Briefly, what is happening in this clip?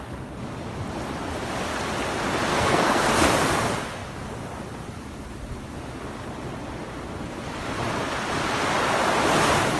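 Small waves breaking and washing up a sandy beach.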